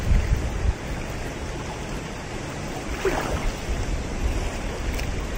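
Wind gusting on the microphone over small waves lapping at the shore, easing for a few seconds in the middle and picking up again near the end. A faint short call sounds about three seconds in.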